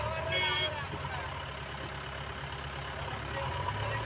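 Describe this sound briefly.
Diesel engines of a Mahindra 575 DI tractor and a backhoe loader running steadily under heavy load, with the tractor straining hard enough on its loaded trailer that its front wheels lift. Voices call out several times over the engines.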